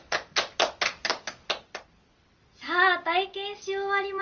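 Two women clapping their hands, about six claps a second, stopping about two seconds in. After a short pause, a woman's voice follows.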